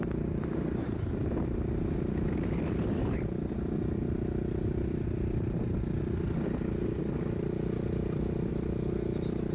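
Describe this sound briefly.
A mini bike's small engine running hard close by, its pitch staying fairly steady, with wind rumble on the microphone.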